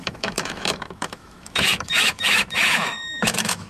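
Ryobi cordless drill spinning a socket to tighten the nut on a rear diffuser mounting bolt, run in several short loud bursts on the trigger with a brief steady motor whine near the end, after a run of quick clicks from the socket and spanner on the bolt.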